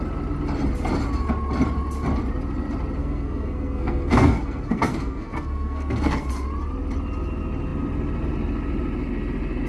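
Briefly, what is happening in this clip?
Peterbilt 320 natural-gas garbage truck with a Bridgeport Ranger automated side-loader body, running while its arm grabs, lifts and empties a wheeled recycling cart. A steady whine that wavers in pitch rides over the engine's rumble.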